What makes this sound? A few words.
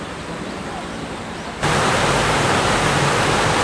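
river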